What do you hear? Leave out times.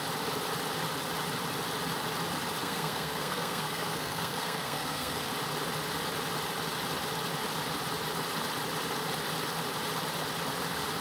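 Small stream pouring down a cascade over sloping bare rock: a steady rushing of water that holds an even level throughout.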